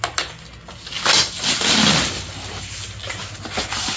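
Brown paper and cardboard wrapping handled around a sheet of art glass: a sharp knock about a second in, then paper rustling and small handling noises.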